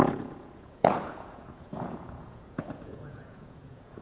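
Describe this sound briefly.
Padel rally.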